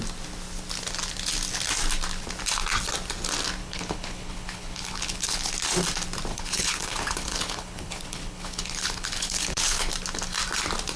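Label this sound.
wrapper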